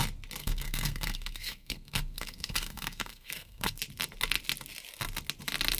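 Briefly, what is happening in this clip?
Knife blade slicing down through a block of stacked black and white hook-and-loop (Velcro) strips: crisp, dense crackling and tearing of the hooks and loops, in repeated strokes with a few short pauses.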